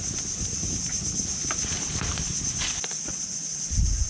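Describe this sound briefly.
A steady high-pitched insect drone.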